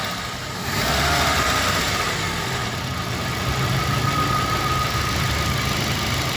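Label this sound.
car engine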